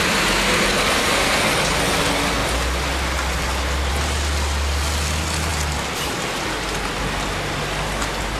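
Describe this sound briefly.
DAF XF diesel trucks pulling tipper trailers driving past close by, engines running with tyre noise, in several short segments that start and stop abruptly.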